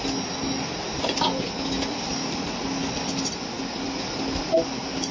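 A steel tumbler scooping chopped raw mango pieces and emptying them into a steel bowl: soft shuffling of the pieces with a few light clinks, the sharpest about four and a half seconds in. A steady low hum runs underneath.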